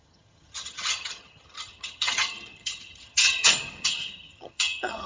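Steel pipe corral gate being worked: a run of irregular metallic clanks and rattles, with a thin ringing note under the louder ones in the second half.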